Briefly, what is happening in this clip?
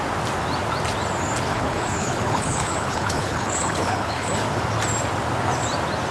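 Small birds chirping and calling repeatedly over a steady hiss and low hum from the narrowboat under way.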